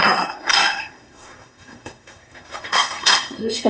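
Ceramic plates and metal utensils clinking as dishes are handled and set down. There are sharp, ringing clinks: two near the start about half a second apart, and two more about three seconds in.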